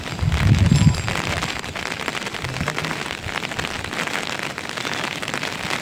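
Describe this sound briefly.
Rain falling, a dense crackling patter of drops hitting a surface.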